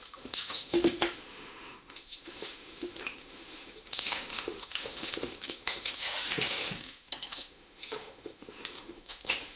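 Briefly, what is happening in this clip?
Close-miked clinking and clattering of cutlery against dishes while food is handled, in bursts of crisp clicks broken by short quieter pauses.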